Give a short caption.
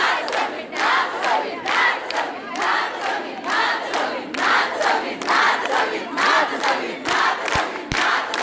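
A large crowd chanting and cheering together in rhythm.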